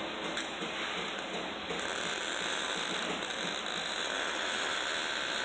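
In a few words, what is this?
welding arc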